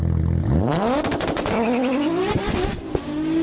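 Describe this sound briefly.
Car engine idling.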